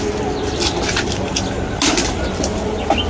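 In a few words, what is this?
chicken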